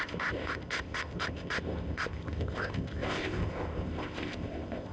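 Tridentech Silver Rays 300 fishing reel clicking as a hooked fish is fought, about four sharp ringing clicks a second, slowing and stopping after about three seconds. Under it runs the steady low hum of the boat's engine, with a brief rush of wind or water noise.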